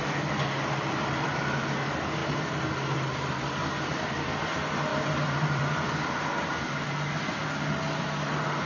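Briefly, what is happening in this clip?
Märklin H0 model train running on Märklin K-track.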